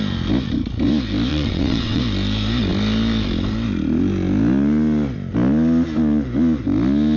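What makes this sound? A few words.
dirt bike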